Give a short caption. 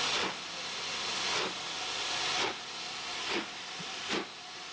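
BR Standard Class 5 4-6-0 steam locomotive No. 73156: steam hissing.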